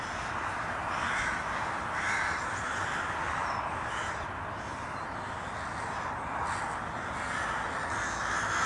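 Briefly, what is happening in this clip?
Many crows cawing at once, a continuous chorus of overlapping caws.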